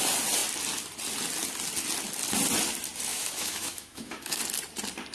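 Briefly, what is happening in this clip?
Plastic courier mailer bags crinkling and rustling as they are pulled open and unwrapped by hand.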